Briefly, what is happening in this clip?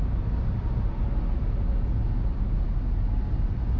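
Car cruising at highway speed on the Autobahn, heard from inside the car: a steady low rumble of tyre and road noise with engine hum, unchanging throughout.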